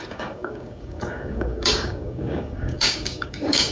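A handheld camera being handled and fired: a few sharp clicks and short mechanical clatters, one about two seconds in and several close together near the end.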